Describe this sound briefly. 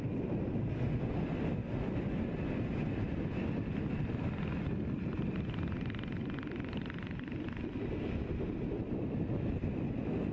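Yamaha RD400's air-cooled two-stroke parallel-twin engine running steadily at cruising speed, heard from the rider's chin-mounted helmet camera.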